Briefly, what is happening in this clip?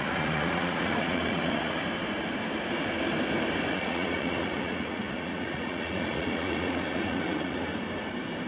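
Coaches of a long Vectron-hauled passenger train rolling past the platform, a steady noise of wheels on the rails.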